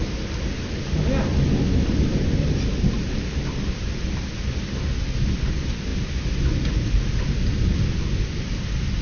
19:21 Berlin Bürknerstr., backyard window - Hinterhof / backyard ambience